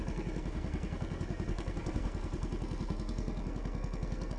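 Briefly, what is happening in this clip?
A small boat's engine running steadily with a fast, even putter.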